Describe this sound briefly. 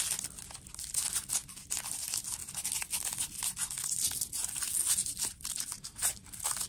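Plastic lollipop wrappers crinkling and tearing as they are unwrapped by hand, in bursts of crackly rustling with short pauses.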